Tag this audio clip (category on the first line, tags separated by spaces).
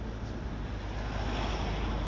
Sound effects > Vehicles
Car Field-recording Finland